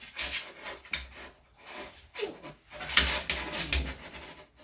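Grooming comb dragged in short, repeated strokes through a Maltese's matted tail hair: a run of rough rubbing scrapes.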